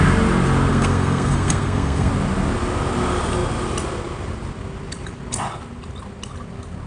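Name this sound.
vehicle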